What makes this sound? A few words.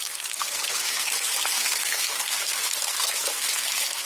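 water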